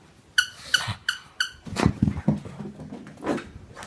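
Four quick, sharp, high-pitched squeaks about half a second to one and a half seconds in, followed by a pug's short, low-pitched noises while it plays.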